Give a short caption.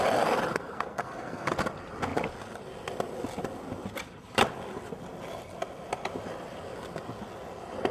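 Skateboard wheels rolling over concrete pavement, with sharp clacks every so often as the board is popped and lands.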